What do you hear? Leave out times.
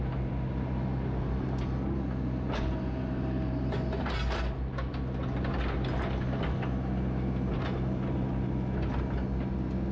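A construction machine's diesel engine running steadily at working speed.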